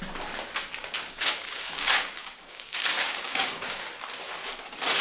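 Footsteps and shuffling of several people walking into a room on a hard floor, with rustling and a few light knocks.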